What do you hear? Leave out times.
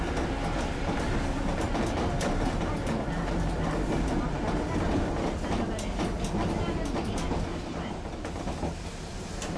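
Mobo 621-series tram running, heard from inside the cab.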